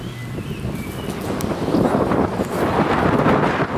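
Wind buffeting the microphone: an uneven low gusting noise that grows stronger about halfway through.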